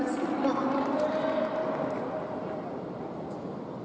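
A man's voice calling out after a sabre touch, with one held note about a second in, over hall noise that fades toward the end.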